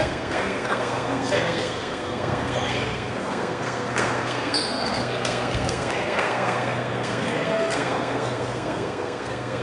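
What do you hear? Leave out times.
Echoing sports-hall ambience: many voices talking and calling at once, with scattered short sharp knocks from play on the courts and a low steady hum underneath.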